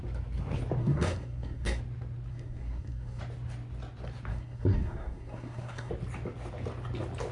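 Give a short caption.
A mother dog and her five-week-old puppies feeding, the puppies nursing and a dog eating at a food bowl: a few scattered knocks.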